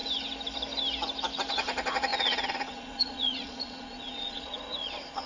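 Willow ptarmigan calling: a fast rattle of clicking pulses mixed with repeated short, downward-sliding notes.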